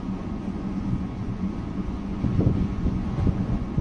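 A boat's engine running steadily, a constant low hum over a low rumble.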